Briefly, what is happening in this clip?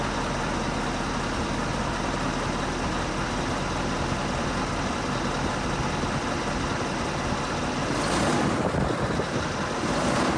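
Scania R730's 16-litre V8 diesel running steadily as the truck drives.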